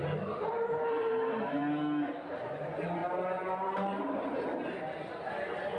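Cattle mooing, several long calls at different pitches overlapping one another, with a lull a little past the middle before more calls.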